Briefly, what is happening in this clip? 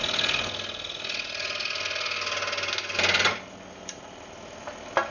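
Scroll saw running.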